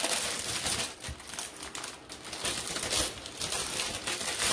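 Clear plastic packaging of diamond-painting drill packs crinkling in the hands as it is handled and searched through, in irregular rustling bursts.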